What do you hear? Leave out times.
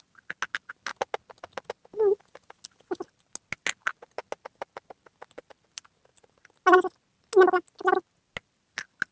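Close-up mouth crunching as rough white crumbly chunks are bitten and chewed: a dense run of small crisp crackles.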